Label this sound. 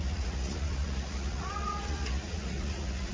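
cat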